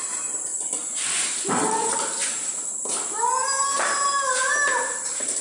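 Scattered knocks and scrapes from hand work at a wall-mounted electrical box. From about three seconds in, a long wavering, whining call lasting about two seconds sounds in the background.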